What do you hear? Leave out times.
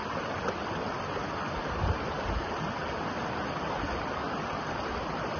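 Shallow moorland stream rushing and splashing over rocks in a steady, even rush of water. A few brief low rumbles of wind buffet the microphone.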